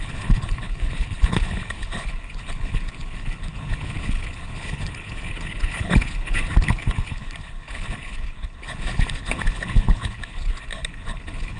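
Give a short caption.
Trek Slash 9 full-suspension mountain bike descending a rough dirt downhill track at speed. The tyres hiss and crunch over loose dirt, the bike rattles, and irregular sharp knocks come from hitting bumps, all over a steady low wind rumble.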